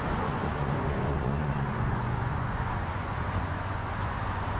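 Road traffic: a motor vehicle's low engine hum over a steady rush of tyre and road noise.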